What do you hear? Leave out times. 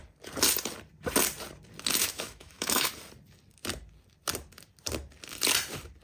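Slime being pressed and squeezed by hand.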